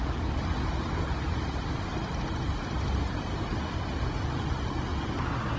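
Steady low outdoor background rumble with a light hiss, no single event standing out.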